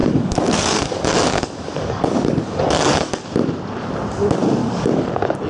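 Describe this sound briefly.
Weco consumer firework battery firing: an irregular string of sharp bangs as its shells burst overhead, with spells of hiss from the glittering stars in between.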